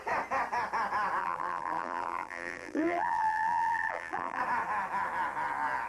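A person laughing in quick, wavering pulses, broken about halfway by one long, high held scream, then laughing again.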